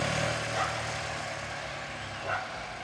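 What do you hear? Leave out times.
Motorcycle with sidecar running and pulling away.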